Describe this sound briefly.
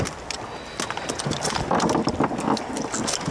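Water slapping and splashing against a small boat's hull, with scattered knocks and rattles from handling on deck.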